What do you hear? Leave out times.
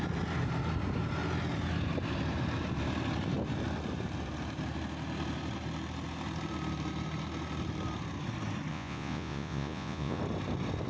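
Sonalika DI-50 RX tractor's diesel engine running steadily under load as it pulls a rotary tiller through a flooded, muddy paddy field.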